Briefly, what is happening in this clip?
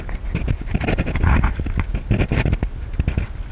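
Irregular scrapes, rubs and clicks of a handheld action camera being moved about and repositioned on a bare metal mini-bike frame.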